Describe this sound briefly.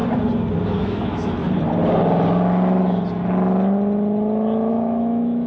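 Car engine running on an autocross course.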